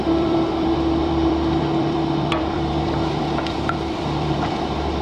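Onions frying in a pan on a propane camp stove: a steady hiss over a low hum, with a few light clicks from a wooden spoon stirring.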